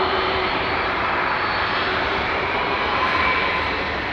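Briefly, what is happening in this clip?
Airbus A310-304 MRTT's twin General Electric CF6-80C2 turbofans running at low power as the airliner moves along the runway, a steady jet noise with a high whine.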